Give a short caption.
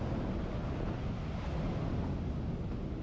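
Wind buffeting the microphone over the steady wash of surf on the rocks.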